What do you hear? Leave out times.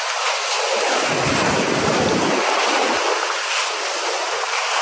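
Steady hiss of rain and wind.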